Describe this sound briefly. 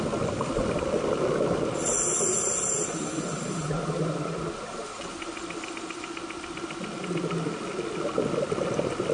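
Underwater sound picked up through a camera housing, with a scuba diver's regulator breathing.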